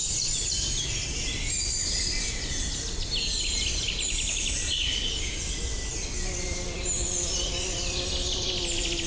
Montigny-le-Tilleul, Belgique - Birds in the forest
Lot of juvenile Great Tit, anxious Great Spotted Woodpecker (tip... tip... tip...), Common Chaffinch.